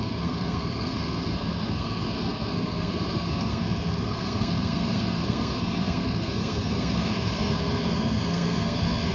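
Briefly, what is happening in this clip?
New Holland CR8.90 combine on Powerflex tracks harvesting corn with a Geringhoff 12-row corn head.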